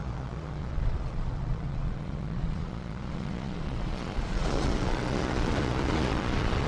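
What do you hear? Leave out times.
Sea surf breaking on a sandy beach.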